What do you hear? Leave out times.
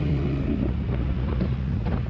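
Yamaha Ténéré 700's parallel-twin engine through a Dominator HP1 aftermarket exhaust, ridden under way: the revs climb and drop again and again as the bike accelerates and shifts gears.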